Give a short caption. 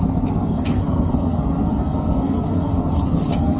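Propane melting furnace burner running steadily, a loud low rushing noise, with a few light metal clinks from crucible tongs.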